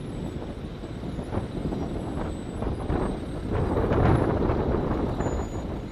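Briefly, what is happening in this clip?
Convoy of light military utility vehicles driving on a dusty gravel road.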